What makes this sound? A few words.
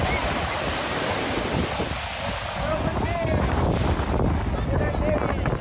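surf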